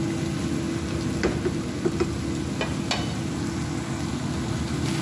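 Sauce cooking in a pan on the stove, a steady sizzle over a low hum, with a few light clicks of a utensil against the pan about one and a half to three seconds in.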